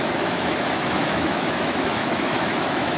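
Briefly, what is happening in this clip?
Steady rushing of white water through rocky stream rapids.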